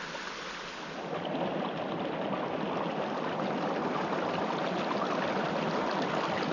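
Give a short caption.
Brook water rushing steadily.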